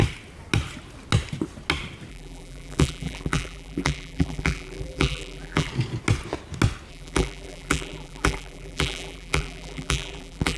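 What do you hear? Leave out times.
Small green maple sapling being chopped at its base with a TOPS American Trail Maker, a large chopper blade.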